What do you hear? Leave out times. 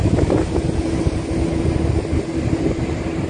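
Wind rumbling on the phone's microphone.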